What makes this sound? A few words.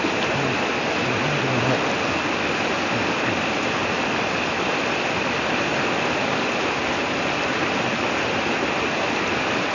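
river rapids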